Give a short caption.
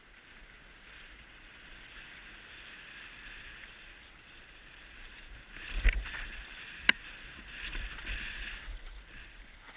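Mountain bike descending a dirt singletrack, heard from a helmet-mounted camera: wind rush on the microphone and tyres running over the dirt.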